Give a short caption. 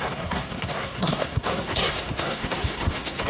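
Hoofbeats of a skewbald cob trotting on turf.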